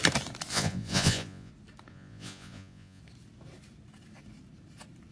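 Plastic wrapper of a trading-card cello pack crinkling and tearing as it is ripped open, stopping abruptly after about a second and a half. Then only a few faint ticks as the cards are handled.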